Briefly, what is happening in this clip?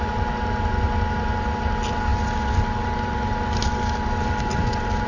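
A steady machine-like hum made of several pitched tones.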